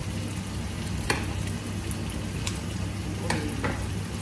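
Tofu sizzling steadily as it fries in hot oil, with about four sharp clinks of a spoon against a bowl as curry spice paste and coconut milk are stirred.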